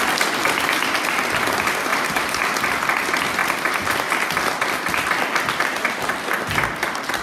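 Audience of schoolchildren and staff applauding in a hall: dense, steady clapping that tapers off near the end.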